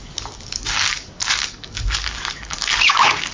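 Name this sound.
spatula stirring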